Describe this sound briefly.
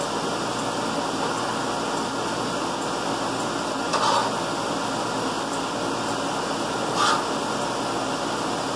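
Steady background hum in a small kitchen, with dishes and utensils clinking and knocking at the counter: a few single clicks early on.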